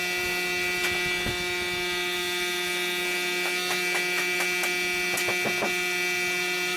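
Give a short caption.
Air compressor running with a steady buzzing hum, feeding a spray gun, with a few faint clicks.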